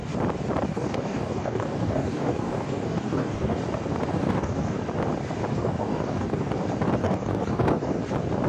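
Wind rushing over the microphone of a moving bus passenger's camera, over the steady noise of the bus running along the road. The noise is loud and continuous.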